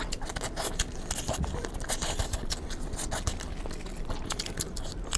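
Plastic-gloved hands tearing apart a large saucy braised head: wet tearing and a run of small irregular crackles and clicks as meat and bones separate.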